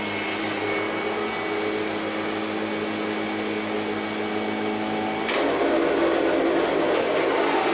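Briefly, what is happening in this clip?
1999 Kirby G5 upright vacuum cleaner running, pushed over carpet and a shag rug, with a steady motor hum.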